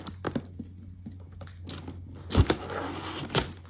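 A knife cutting the tape seals on a white cardboard box and the end flap being opened: quiet scraping and tearing with a few sharp clicks.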